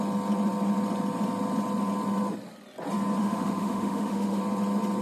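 Sharp top-loading washing machine's wash motor humming steadily as it runs from a mechanical wash timer in place of the control module. It stops briefly about two and a half seconds in, starts again, and cuts off near the end, the on-off rhythm of the wash agitation cycle. The motor is running on the new wiring.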